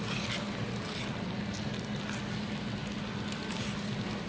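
Restaurant room tone: a steady low hum under an even background noise.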